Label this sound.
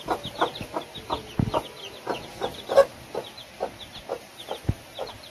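chicken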